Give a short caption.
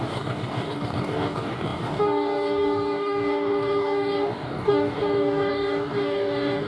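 WDM3D ALCO diesel locomotive's engine running.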